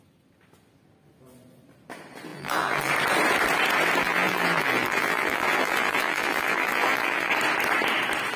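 A roomful of people applauding: quiet for the first two seconds, then clapping breaks out, builds within a second to steady loud applause, and begins to die away near the end.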